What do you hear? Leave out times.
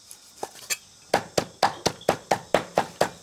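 A cleaver chopping pork on a wooden chopping board. A few faint knocks come first.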